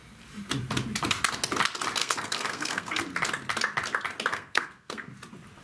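A small audience applauding, a few seconds of scattered, uneven clapping that thins out and stops about five seconds in.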